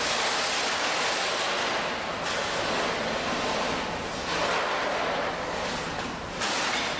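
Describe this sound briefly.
Cidan Futura Plus 30 sheet-metal folding machine running with a steady low hum as it forms a compressor housing. Repeated metallic thuds, pings and clanks of the steel sheet come over the hum, with several longer surges of noisy sound as the sheet is bent and handled.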